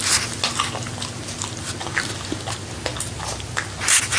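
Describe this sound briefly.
A dog licking and chewing at a paper plate: faint, irregular clicks and smacks.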